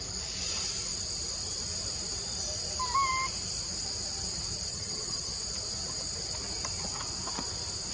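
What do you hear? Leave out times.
Steady high-pitched chorus of forest insects, a constant two-toned buzz.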